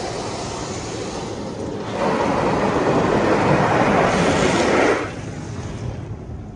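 Water spray from a PDQ LaserWash 360 PLUS touch-free car wash drumming on the car, heard from inside the cabin. It swells sharply about two seconds in, stays loud for about three seconds as the spray passes over, then falls back to a lower hiss.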